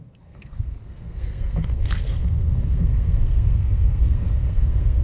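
Steady low rumble of wind and water around a sit-on-top kayak. It drops away for about a second at the start, and a brief hiss comes about two seconds in.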